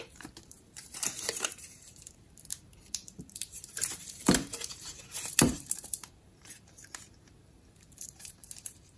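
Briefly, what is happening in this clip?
Clear plastic wrapping crinkling and rustling as a rose-gold steel wristwatch is unwrapped and handled, in uneven spells with quiet gaps.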